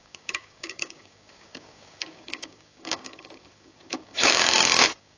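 Small metallic clicks and ticks of bolts, nylock nuts and a hand tool on a snowmobile axle's drive cog as the bolts are tightened, then one loud rush of noise lasting under a second near the end.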